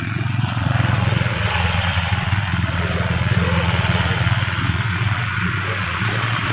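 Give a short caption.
An engine running steadily with a low hum, growing gradually louder.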